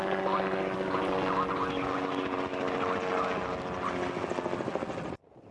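Helicopter passing overhead: a steady engine and rotor drone with a held hum. It cuts off abruptly near the end.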